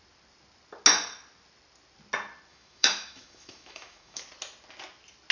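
Metal spoons clinking and tapping against bowls and dishes: a series of about ten sharp clinks and taps, the loudest about a second in.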